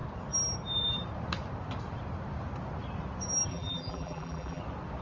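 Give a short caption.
Playground swings squeaking as they swing back and forth.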